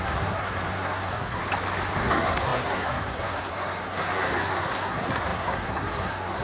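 Wind buffeting the microphone and the sea washing at a rocky shoreline, over a steady low hum.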